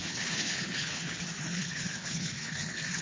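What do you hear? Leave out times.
Mini Motor Train gacha toy train running at medium speed on its plastic track: the steady whir and rattle of its small 3 V motor, driven from a 1.5 V battery through a step-up circuit.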